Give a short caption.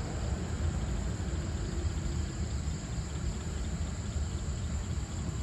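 Dusk outdoor ambience: a steady high insect chorus over a low, even rumble, with a few faint short chirps.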